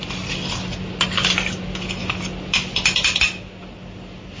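Stainless-steel mixer-grinder jar tapped against a metal mesh strainer to knock out freshly ground powdered sugar: two short runs of light metallic clinks, the second a little over a second after the first.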